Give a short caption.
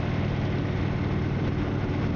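2015 Indian Roadmaster's Thunder Stroke 111 V-twin engine running steadily while the motorcycle cruises along the road.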